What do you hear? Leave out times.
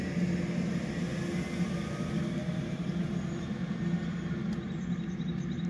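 Amtrak passenger train approaching at low speed, its diesel locomotive's engine running steadily.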